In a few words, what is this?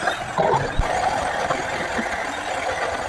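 chainsaw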